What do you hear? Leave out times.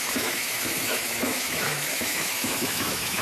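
Dak-galbi sizzling steadily in a hot pan while a wooden spoon stirs through it.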